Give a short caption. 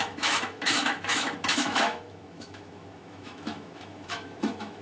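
Hand tool worked back and forth on the spider bolts of a stainless-steel washing-machine drum.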